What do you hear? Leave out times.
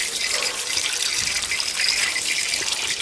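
Tap water running steadily and splashing over hands and fresh turmeric roots into a plastic basket, with a few sharp knocks.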